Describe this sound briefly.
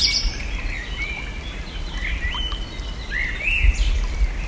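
Several wild birds singing and calling in short chirps, with two brief, very high trills, over a steady low rumble.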